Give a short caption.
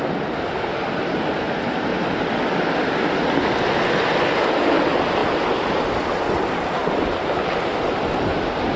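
Rushing river water around a kayak in a shallow rapid.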